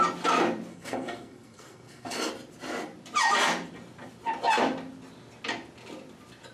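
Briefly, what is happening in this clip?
Table saw rip fence being slid and set along its rail, with wood sliding on the saw table: a string of short scraping rubs.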